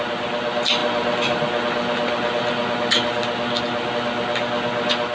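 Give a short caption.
Close-up chewing of crispy deep-fried pork belly: a handful of short sharp crunches and mouth clicks.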